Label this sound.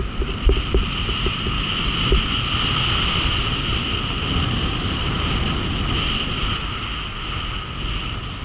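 skis on snow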